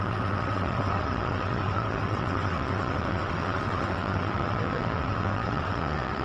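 Steady engine drone and road noise heard from inside a bus moving along a rain-soaked road, with an even hiss of tyres on the wet surface.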